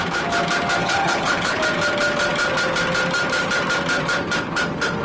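Belt-driven mechanical power hammer running, striking in a fast, even rhythm of about five blows a second, with a steady ringing tone over the strokes.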